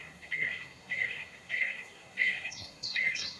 Chemin des Ronferons, Merville-Franceville-Plage, France - Different birds
Différents birds during the Covid-19 pandemic, Zoom H6 & Rode NTG4+